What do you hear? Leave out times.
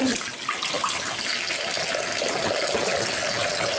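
Kitchen tap running steadily into a plastic tub of guavas in a stainless steel sink, the water splashing as hands rub the fruit under the stream.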